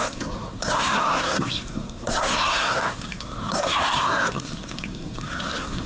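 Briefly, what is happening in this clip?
Thinly sliced beef being mixed in a wet soy-sauce and cornstarch marinade in a bowl.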